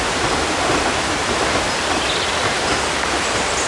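Steady rushing of a stream or waterfall tumbling through a rocky wooded ravine.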